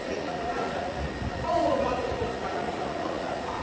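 A man's voice speaking on stage in a large hall, with an uneven low rumble beneath it.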